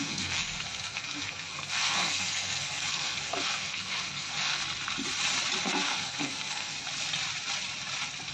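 Soaked poha being stirred and tossed with a metal spatula in a metal kadai over the flame: a steady frying hiss, a little louder after a couple of seconds, with soft scrapes and taps of the spatula against the pan.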